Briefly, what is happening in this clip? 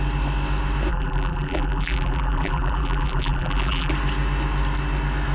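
Wet chewing of canned sweet corn kernels, with occasional light clicks of a metal spoon against the tin can, over a steady low hum.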